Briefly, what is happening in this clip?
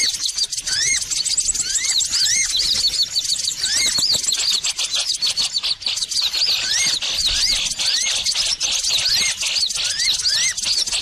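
Bird-lure recording (suara pikat): dense, continuous rapid chirping and twittering of small birds.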